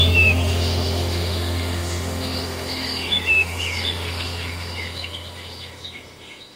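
Small birds chirping and twittering over a low, steady sustained drone, the whole soundtrack fading out steadily.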